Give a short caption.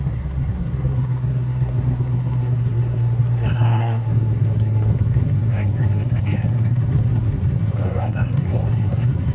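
The 1957 Plymouth Belvedere's engine running, held on the throttle by hand at the carburetor.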